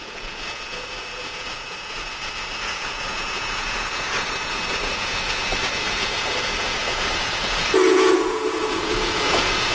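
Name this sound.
steam train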